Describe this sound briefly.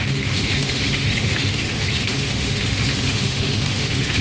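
Chicken nuggets and breaded chicken strips shallow-frying in olive oil in a nonstick pan, giving a steady crackling sizzle over a low hum.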